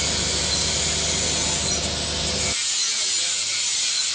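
Electric angle grinder with a cutting disc running, cutting through the steel wire ends of a welded cage-mesh panel. About three seconds in, the low hum cuts out abruptly and a higher grinding noise carries on.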